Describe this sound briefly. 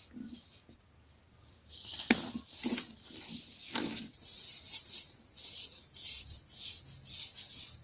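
Chunks of baking soda crunching and crumbling as fingers crush them, a run of irregular gritty crackles broken by a few sharp snaps as pieces break apart.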